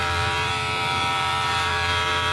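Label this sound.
hair clipper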